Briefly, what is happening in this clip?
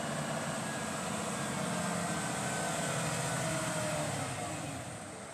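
Diesel engine of a 2012 International ProStar tractor driving past.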